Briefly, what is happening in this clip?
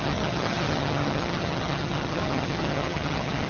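Steady rushing of a fast mountain stream's white water running through a narrow rock gorge.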